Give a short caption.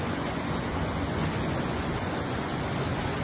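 Fast muddy floodwater rushing through a street in a steady, loud torrent.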